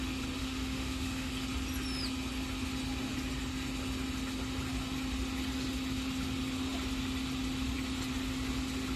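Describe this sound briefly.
Steady machine-like hum with one constant low tone over a low rumble, unbroken throughout.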